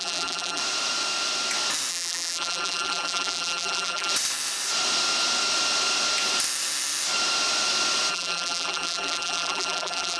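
Welding on the lower edge of a steel grille shell: a steady hissing crackle, broken by three short pauses about one and a half, four and six and a half seconds in.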